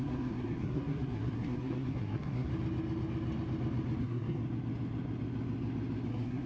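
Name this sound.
tank engine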